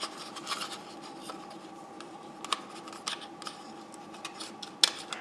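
Scattered light clicks and rubbing of plastic as hands handle a small toy quadcopter's body and work open its battery hatch.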